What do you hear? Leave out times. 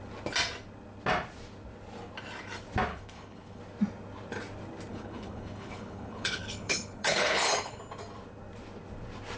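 Metal bread tin clattering and knocking as a freshly baked loaf is shaken and tapped out of it. Irregular clanks and scrapes.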